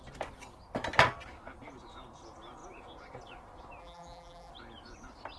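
A few knocks and clatters as handsaws are shifted on an MDF board, the loudest a little over a second in, with a smaller one near the end. Birds chirp faintly in the background.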